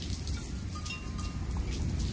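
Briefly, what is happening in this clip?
Steady heavy rain, with many sharp drops and drips hitting close by. A few brief, faint ringing tones come and go.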